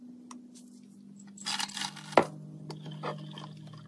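Pecans tipped into a metal saucepan of caramel sauce: a short rustle ending in a sharp knock about two seconds in. Then light scrapes and clicks as they are stirred with a spatula.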